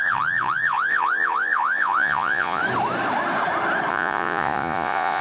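Fire engine siren in a fast yelp, sweeping about four times a second. After a few seconds it blurs into a steadier wail with a tone that slowly falls near the end.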